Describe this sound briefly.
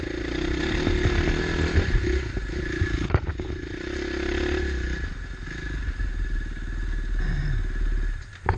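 KTM 450 XC-F single-cylinder four-stroke dirt bike engine working at low revs up a steep rocky trail, its note rising and falling with the throttle. Tyres and chassis clatter and knock over rocks throughout.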